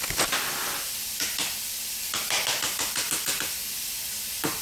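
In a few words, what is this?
taps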